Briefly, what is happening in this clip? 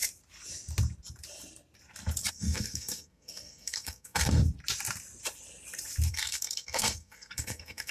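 Clear plastic comic-book bags rustling and crinkling in irregular bursts as a stack of bagged comics is handled and leafed through, with a few soft bumps of the comics against the table.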